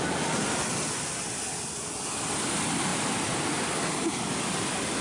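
Small sea waves breaking and washing up the sand at the shoreline: a steady noise of surf that swells about half a second in and again near the end.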